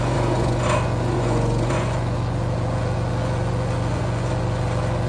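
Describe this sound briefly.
Small gas engine of a hydraulic log splitter running steadily.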